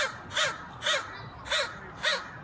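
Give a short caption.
American crows cawing in harsh single caws, one after another.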